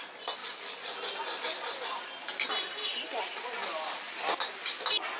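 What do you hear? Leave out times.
A metal ladle scraping and clanking against a wok as green pepper and other vegetables are stir-fried, over a steady sizzle.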